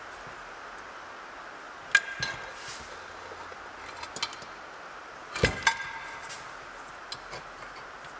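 Metal hand tools clinking and knocking against a Honda GX160 engine block while the connecting rod cap bolts are tightened. There are a few sharp clinks and one louder ringing knock about five and a half seconds in.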